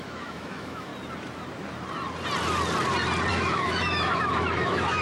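A flock of herring gulls calling, many overlapping short cries. The calling grows much louder and denser about two seconds in.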